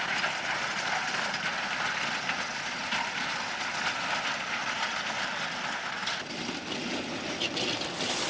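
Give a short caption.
Homemade 18-inch gauge battery-electric trolley car running along its track, its wheels clattering on the rails.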